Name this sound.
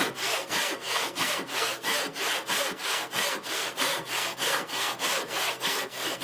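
handsaw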